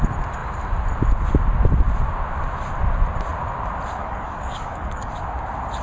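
Low wind rumble on an outdoor microphone with a few scattered soft thumps, loudest in the first two seconds and easing off after.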